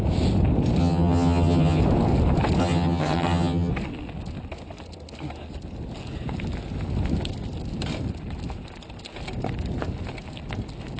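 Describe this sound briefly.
Mountain bike ridden over rough ground.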